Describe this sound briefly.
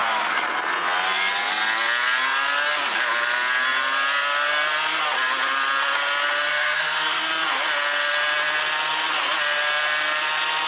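Honda NS-1's 50cc two-stroke single-cylinder engine revving up through the gears.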